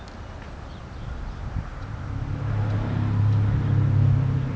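Motor vehicle engine hum that swells up about halfway through and then holds steady.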